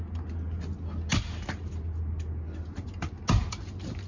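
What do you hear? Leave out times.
Axe blows chopping into the notch of a tree trunk.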